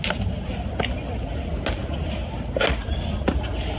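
Footsteps climbing stone steps: a sharp tap of a shoe on stone about once a second, over a low steady rumble.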